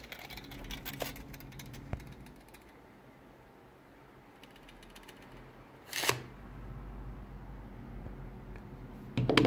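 Stanley LeverLock 3 m tape measure being worked by hand: a quick run of small clicks and rattles over the first two seconds, a short rasp of the blade about six seconds in, and a second rasp ending in a sharp clack near the end as the blade runs back into the case.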